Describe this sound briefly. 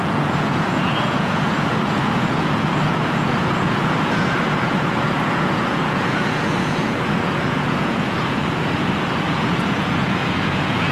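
Steady, even rushing outdoor background noise at a constant level, like distant road traffic.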